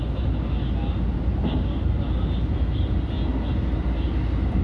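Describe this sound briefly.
JR Central 313 series electric train running along the track, heard from the cab: a steady rumble of wheels on rail.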